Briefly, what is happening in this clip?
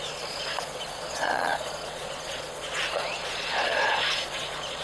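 Frogs croaking at intervals at a waterhole, with quick high chirping over them.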